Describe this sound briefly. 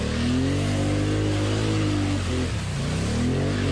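ATV engine revving hard through a mud hole, its pitch climbing and falling again and again as the throttle is worked, over the hiss and splash of churned mud and water.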